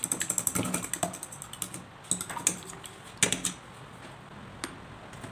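Metal fork beating a raw egg in a ceramic bowl, the tines clicking quickly against the bowl for about two seconds, then a few slower clinks, the loudest about three seconds in.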